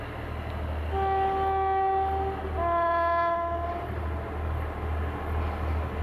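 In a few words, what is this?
train horn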